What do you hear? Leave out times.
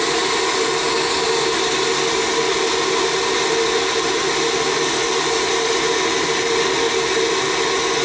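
Cylinder-head flowbench running, its motors pulling air steadily through a ported LS1 intake port at about 314 CFM: a loud, even rush of air with a steady hum.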